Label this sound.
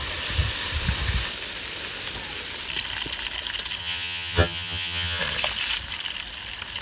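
frying pan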